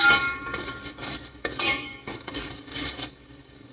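Steel spoon scraping and clanking against a stainless steel kadai as thick masala paste in oil is stirred, in a run of quick strokes. Two sharper clanks ring briefly, about a quarter second in and just under two seconds in. The stirring stops shortly before the end.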